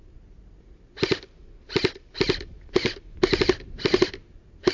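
Airsoft gun fired close by in about seven short bursts of a few shots each, starting about a second in, each shot a sharp crack.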